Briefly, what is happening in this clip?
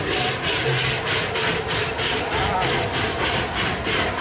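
Rebuilt Bulleid West Country class steam locomotive 34046 Braunton pulling away from a stand, its three-cylinder exhaust beating in a steady rhythm over hissing steam. The sound grows louder as the engine draws past.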